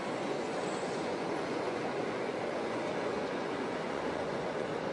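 Steady din of a crowded exhibition hall, an even noisy hum with no single sound standing out, with radio-controlled model vehicles at work on a dirt layout.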